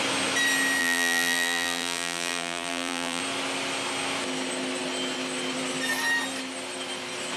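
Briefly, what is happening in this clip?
A few knocks from handling a plywood board.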